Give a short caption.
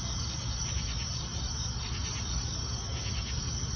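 Night chorus of crickets and other insects: a continuous high trill with a slower, regular pulsing chirp through it. A steady low rumble sits underneath.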